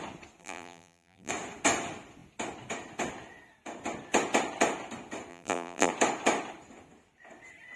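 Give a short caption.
Hammer driving nails into corrugated metal roofing sheets.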